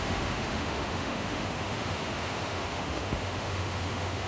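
Steady rain falling, an even hiss, with a single small knock about three seconds in.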